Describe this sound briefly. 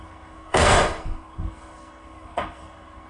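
Irregular sharp knocks and bangs from hand work at a wooden floor.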